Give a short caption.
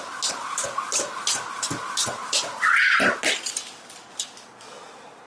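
Jump rope singles.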